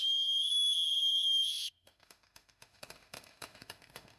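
One long, loud, high-pitched signal tone of nearly two seconds that starts and cuts off abruptly, signalling the start of a paintball game. After it comes a rapid, irregular run of sharp pops from paintball markers firing.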